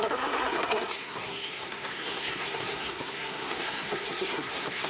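Outdoor parade sound played back at four times speed: crowd voices and passing cars turned into high, squeaky chatter. A steady hum cuts off about a second in.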